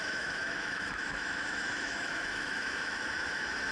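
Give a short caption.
Go-kart running laps at race pace: a steady high whine over continuous engine noise.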